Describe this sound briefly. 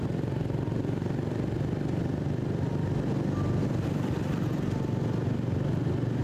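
Motorcycle engine running steadily while riding along a city street, under a constant rush of road noise.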